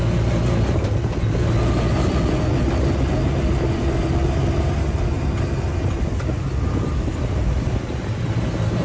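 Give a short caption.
Side-by-side off-road vehicle's engine running under load, heard from inside its open roll-cage cab with rumble and rush from the dirt trail.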